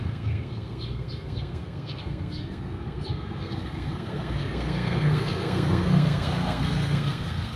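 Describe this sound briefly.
A passing motor vehicle.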